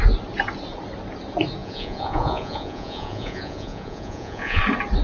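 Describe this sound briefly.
Gusts of wind buffeting the microphone in low rumbling surges.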